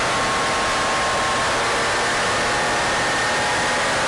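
Air-cooled flat-six of a 1984 Porsche 911 running on track, heard from inside the cabin under a heavy hiss of wind and road noise, its faint whine rising slowly in pitch.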